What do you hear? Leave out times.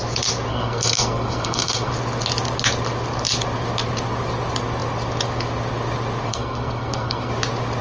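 Fresh Thai basil and herb sprigs being stripped and snapped by hand.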